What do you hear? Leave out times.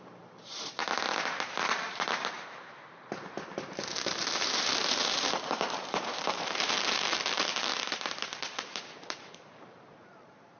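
Aerial fireworks going off.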